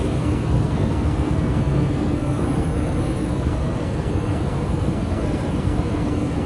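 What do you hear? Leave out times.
Steady outdoor street ambience: a dense low rumble, likely traffic and air moving past a handheld microphone, with no distinct events.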